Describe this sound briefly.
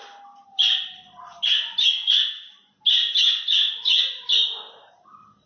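Parrots squawking: a run of loud, shrill, harsh calls in quick clusters.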